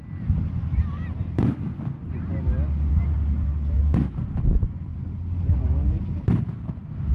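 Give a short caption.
Aerial fireworks shells bursting in a large display.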